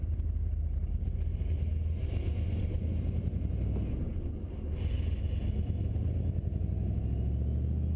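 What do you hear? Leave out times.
A 1983 Chevy C30 pickup's 6.2-litre diesel V8, heard from inside the cab.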